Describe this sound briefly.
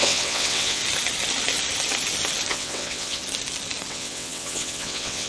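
Moreton Bay bug halves sizzling in a hot ridged grill pan, a steady hiss, with a few light clicks of metal tongs as they are lifted out onto a plate.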